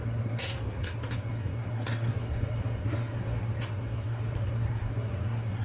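Hands stuffing a raw whole chicken, with wet handling noises and a few sharp crackles, the loudest about half a second in, over a steady low hum. The sound cuts out briefly just before the end.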